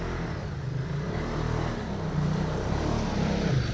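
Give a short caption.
Motorcycle engine being ridden off-road through mud.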